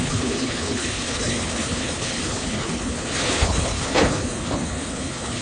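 Steady hiss and hum of running factory machinery, with two short knocks: a small one just after the start and a louder one past three and a half seconds in.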